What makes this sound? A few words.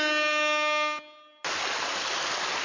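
sound effect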